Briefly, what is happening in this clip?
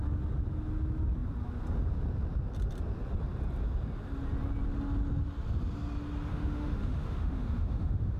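Electric locomotive running toward the camera.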